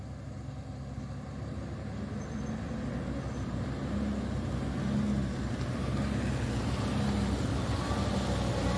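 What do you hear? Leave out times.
Heavy loaded trucks' diesel engines labouring up a steep dirt hill, growing louder as they approach.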